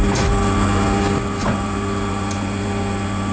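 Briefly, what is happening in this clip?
Brother industrial single-needle sewing machine stitching satin: its motor hums steadily.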